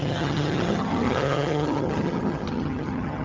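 Mercedes-AMG GLE 53 Coupé's turbocharged inline-six accelerating hard from a standstill, its note rising steadily, then dropping with an upshift about one and a half seconds in and pulling on in the next gear.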